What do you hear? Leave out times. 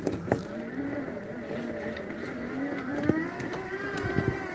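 Extreme X8 power wheelchair's electric drive motors whining as it pulls away, turns and drives along a gravel forest track.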